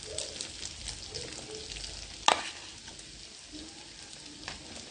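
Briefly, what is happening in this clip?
Egg, bread-crumb and cornflake batter sizzling in hot oil in a non-stick frying pan as it is poured in and spread, the hiss slowly fading.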